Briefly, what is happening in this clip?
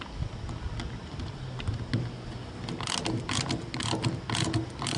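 Sharp clicks and taps of hard plastic parts and a screwdriver on the small screws of a GFCI plug housing, coming singly and in quick clusters.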